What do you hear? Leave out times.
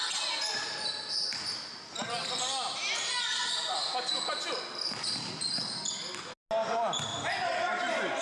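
Basketball game in a gym hall: a ball bouncing on the hardwood floor among players' indistinct shouts and calls, all echoing.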